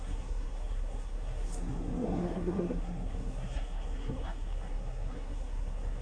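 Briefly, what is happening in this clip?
Alexander Dennis Enviro500 MMC double-deck bus idling while held in traffic, heard inside on the upper deck.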